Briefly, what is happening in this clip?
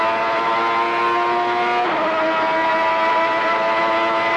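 Ferrari 3.5-litre V12 Formula One engine at full throttle, heard onboard.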